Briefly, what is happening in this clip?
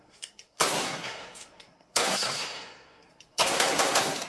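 AK-47 rifle with a JMAC RRD-4 muzzle brake firing Tula 7.62x39 ammunition.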